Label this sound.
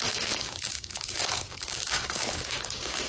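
snack wrapper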